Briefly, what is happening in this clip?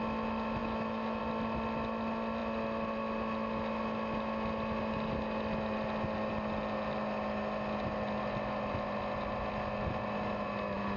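Vehicle engine and road noise at steady highway cruising speed.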